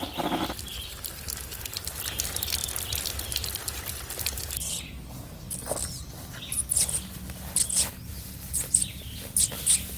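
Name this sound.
grass pulling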